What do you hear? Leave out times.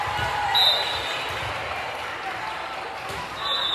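Volleyball match in a large echoing gym: voices and shouts from players and spectators, a few sharp ball hits, and short high squeaks.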